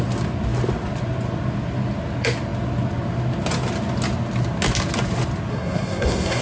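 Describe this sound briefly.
Groceries being unpacked onto a kitchen counter.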